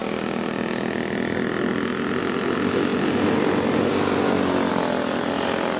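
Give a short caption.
Several dirt-track racing go-kart engines running hard, their pitch climbing and falling again and again as the karts accelerate down the straights and lift for the turns.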